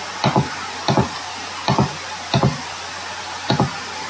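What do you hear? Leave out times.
Computer mouse button clicking, about ten separate clicks spread unevenly, each a quick press-and-release pair, against a faint hiss.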